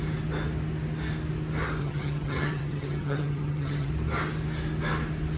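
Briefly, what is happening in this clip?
A man breathing hard in quick, repeated breaths in time with his 20 kg kettlebell snatch reps, the laboured breathing of late in a 10-minute set.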